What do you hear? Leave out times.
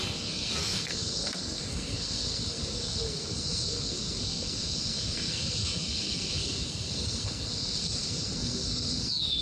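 Steady high-pitched insect buzz with low wind rumble on the microphone.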